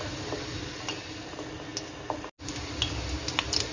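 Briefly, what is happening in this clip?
Sesame-coated dough balls frying in a pot of oil on low heat.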